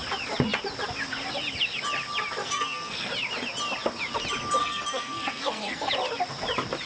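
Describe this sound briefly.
Chickens clucking and chirping in many quick, high, falling calls, over a steady high insect drone, with a few low knocks now and then.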